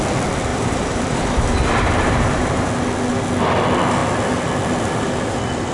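Car body-shop factory noise from robotic welding cells: a steady machine hum under a constant wash of noise, with two louder rushes of noise about one and a half and three and a half seconds in.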